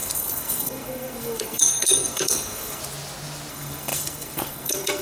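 Metal-on-metal clinks with a short bright ring: a quick cluster of three or four about one and a half seconds in, and two more about four and a half seconds in, as steel tooling is handled on a drill-milling machine.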